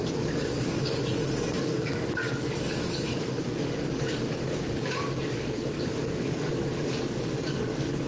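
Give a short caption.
Commercial wok range: a steady roar of gas wok burners and running tap water.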